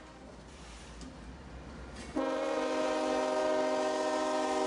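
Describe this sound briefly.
Union Pacific diesel locomotive's multi-chime air horn sounding four blasts for a grade crossing.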